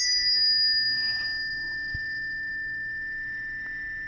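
Two tuning forks from a one-octave set of planet tuners, the D fork struck against the E fork. A sharp metallic strike is followed by two close high tones that ring steadily and slowly fade.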